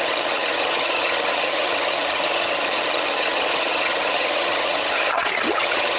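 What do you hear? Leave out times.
Steady rush of water with a hum of several steady tones from a turtle tank's water circulation.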